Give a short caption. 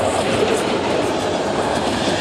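Passenger train hauled by a Škoda 'laminátka' electric locomotive passing close by, wheels clattering over the rails.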